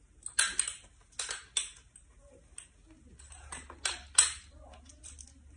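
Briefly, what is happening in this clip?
A lightweight folding camp chair's frame poles clicking and knocking as they are fitted into its joints, with light handling rustles.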